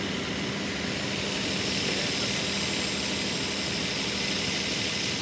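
Caterpillar 400 kVA diesel generator set running, heard close up through its open enclosure door. It is a loud, steady engine drone with a constant hum, and the rushing noise grows slightly brighter about two seconds in.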